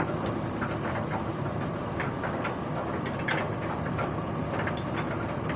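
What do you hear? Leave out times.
Overhauled deck winch running under power from its control lever: a steady, heavy mechanical drone with a few faint knocks.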